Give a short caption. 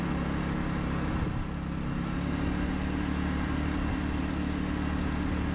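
Royal Alloy GT150 scooter's single-cylinder engine running while riding, with a steady rush of road and wind noise.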